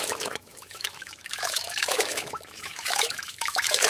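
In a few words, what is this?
water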